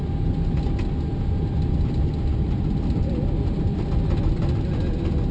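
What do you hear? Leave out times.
Airbus airliner cockpit noise while taxiing with the engines at idle.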